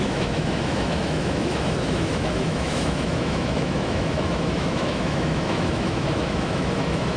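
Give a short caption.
Train running along the rails, heard from inside the carriage: a steady rumble with wheel clatter.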